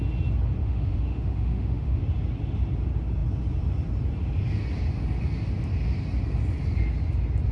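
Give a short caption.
Tokaido Shinkansen train running at speed, heard inside the passenger cabin: a steady deep rumble from the wheels on the rails, with a faint high whine that comes and goes.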